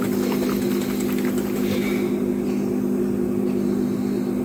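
A steady low hum, with faint rattling clicks in the first second and a half as a small bottle of model paint is shaken by hand.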